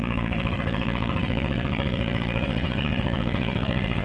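A small engine idling steadily, a low hum with a fast even pulse.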